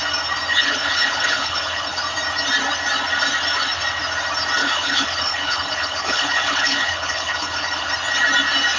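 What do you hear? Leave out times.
Power sander running steadily against the hardened leaf-spring steel of a kunai blade, polishing it to a shine: a continuous rasping hiss with steady high-pitched whining tones.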